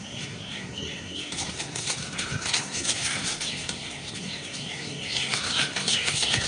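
Crackling and rustling of fingers and fingernails working through hair close to the microphone, picking out nits, with birds chirping in the background.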